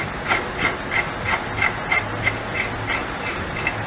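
Short, high squeaks repeating about three times a second over a low steady hum.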